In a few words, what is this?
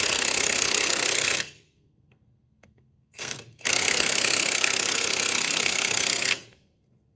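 impact wrench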